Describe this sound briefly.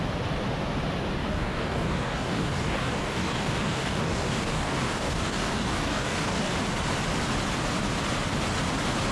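Bash Bish Falls' final 60-to-80-foot drop: a steady, dense rush of heavy falling water, loud enough to drown out voices.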